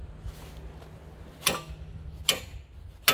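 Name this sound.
gib key puller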